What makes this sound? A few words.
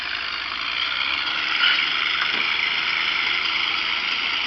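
boat motor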